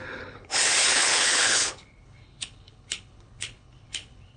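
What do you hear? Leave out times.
Hard breaths blown through a wet disposable lighter's wheel and flint to drive the water out: three long blows. Between them.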